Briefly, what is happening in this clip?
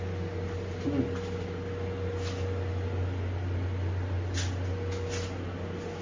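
Window air conditioner running steadily as the cooling unit of a walk-in cooler: a steady low hum with a fainter steady tone above it and a few faint clicks.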